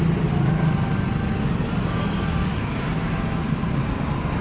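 Steady low rumble of background noise with no distinct events.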